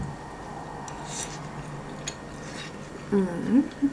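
A person chewing a mouthful of spaghetti, with a few brief soft wet mouth clicks and smacks.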